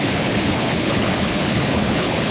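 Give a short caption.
Waterfall pouring over a stone weir into a pool: a steady, unbroken rush of water, bright and hissy, with no change in level.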